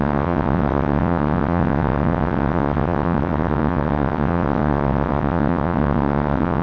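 Steady, even background noise with no distinct sounds in it.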